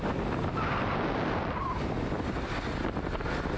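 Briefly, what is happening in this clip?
Wind rushing over the microphone, with the steady drone of a moving two-wheeler and its tyres on the road.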